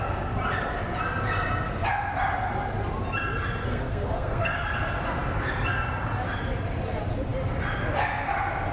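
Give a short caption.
Dogs yipping and whining in a show hall.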